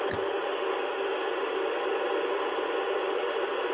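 A click, then steady FM receiver static hiss from a ham radio tuned to the ISS cross-band repeater's 437.805 MHz downlink, with no signal coming through.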